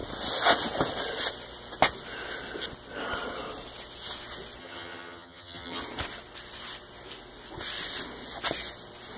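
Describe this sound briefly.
Stiff layers of stitched denim rustling and brushing as they are handled and turned over, in soft irregular bursts.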